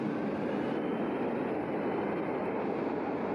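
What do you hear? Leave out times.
Berlin U-Bahn train running in an underground station: a steady, dense rumble of wheels and running gear.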